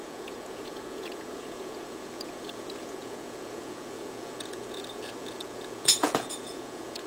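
A drinking glass clinks sharply three times in quick succession about six seconds in, as it is set down or knocked against something hard. Under it runs a steady low background noise.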